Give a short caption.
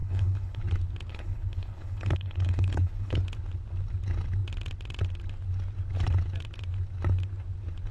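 Pickup truck driving, heard from its open cargo bed: a steady low rumble of engine and road, with frequent sharp knocks and rattles.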